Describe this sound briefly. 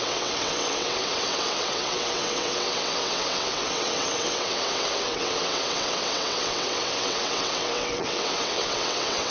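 Portable table saw running with a steady whine while its blade cuts a pine block pushed along a sled.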